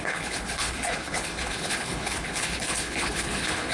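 Wire whisk beating eggs and melted margarine in a plastic mixing bowl: irregular clicking and tapping of the wires against the bowl, several a second, the sharpest tap just after the start.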